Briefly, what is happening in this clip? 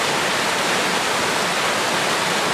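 Mountain stream running over rocks and small cascades: a steady, even rush of water.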